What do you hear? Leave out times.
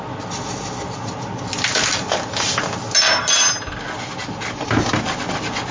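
Small seeds toasting in a dry frying pan as the pan is moved and scraped, with a light rattle and several sharp metal clinks of a utensil against the pan.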